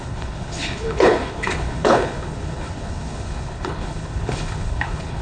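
Two sharp pops of a tennis ball struck by racquets, less than a second apart, followed by a few fainter taps.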